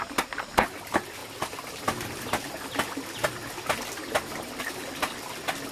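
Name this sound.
knife chopping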